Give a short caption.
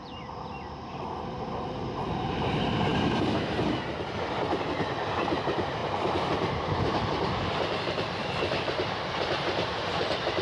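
An electric-locomotive-hauled Indian Railways express approaches, its sound building slowly.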